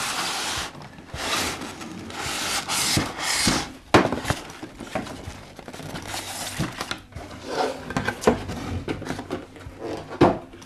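Cardboard carton being opened and a white foam inner box slid out of it, giving uneven scraping and rubbing, with two sharp knocks, one about four seconds in and one near the end, as the boxes are handled on the table.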